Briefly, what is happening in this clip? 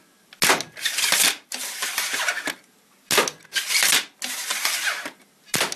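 A 3D-printed repeating bow powered by rubber bands, cocked and fired shot after shot: sharp snaps and clacks of the plastic mechanism and string, with arrows striking a polystyrene target and scraping noises as the string is drawn back between shots.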